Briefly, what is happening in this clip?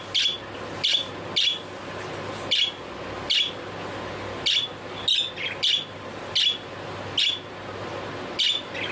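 Budgerigar chirping.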